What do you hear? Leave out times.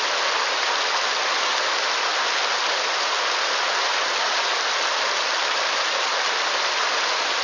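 Small waterfall pouring into a shallow rocky pool: a steady, bright rush of falling water with no deep rumble.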